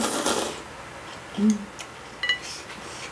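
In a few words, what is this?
noodle slurping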